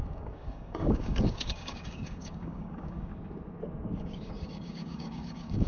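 Fillet knife cutting along a striped bass, rasping through the scales and skin against a cutting board in rough strokes, loudest about a second in and again near the end.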